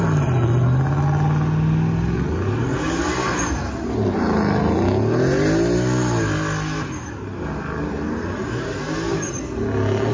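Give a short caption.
A car engine revving hard in a burnout pit.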